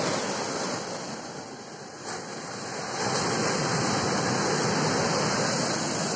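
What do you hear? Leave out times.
Surf breaking and washing up over a beach of dark volcanic stones.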